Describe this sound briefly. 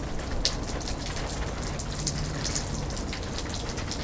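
Light rain, with scattered drops ticking faintly and irregularly.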